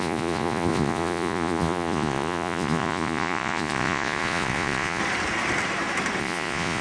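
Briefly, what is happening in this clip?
Live-steam miniature model of the LMS Coronation-class locomotive Duchess of Sutherland.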